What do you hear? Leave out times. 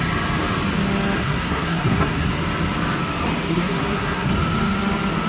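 MINGDA MD-16 desktop 3D printer printing: its stepper motors whine in short tones that jump in pitch with each move of the print head, over a steady hum from the cooling fans and a thin high whine.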